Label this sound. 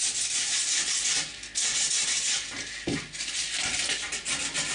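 sandpaper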